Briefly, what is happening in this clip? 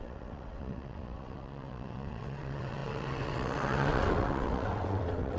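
Riding a Hero Hunk 150 cc single-cylinder motorcycle at night: engine and road noise.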